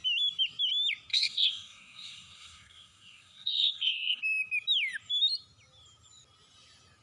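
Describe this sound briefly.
Oriental magpie-robin singing.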